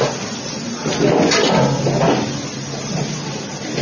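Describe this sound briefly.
Plastic kitchen storage containers being handled and lifted from a shelf: a few scattered knocks and clatters.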